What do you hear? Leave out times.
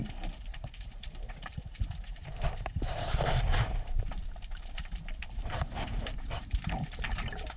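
Underwater sound through an action camera's housing.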